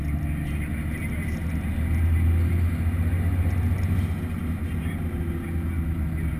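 JCB Fastrac 1135 tractor's six-cylinder diesel engine running steadily as the tractor drives along, a low drone that grows louder from about one and a half to four seconds in.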